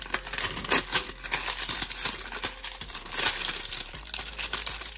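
Clear plastic wrapping being torn and peeled off a small cardboard palette box by hand: irregular crinkling and crackling, loudest about a second in and again around three and a half seconds.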